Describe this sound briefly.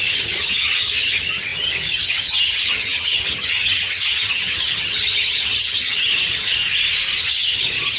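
Dense, continuous chirping and chattering of many small caged parrots together, a steady aviary chorus with no pauses.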